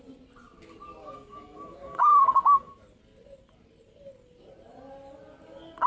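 Zebra dove (perkutut) cooing: two loud coo phrases about four seconds apart, the second starting near the end, each a short rising note followed by a quick run of clipped staccato coos. Fainter cooing continues between the phrases.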